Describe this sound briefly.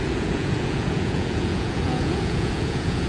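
Waterfall on the Big Sioux River: water pouring over rock ledges, a steady rushing noise that does not change.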